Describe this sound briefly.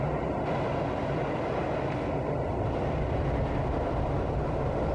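Passenger train coaches rolling past on the curving track, a steady rumble of wheels on rails.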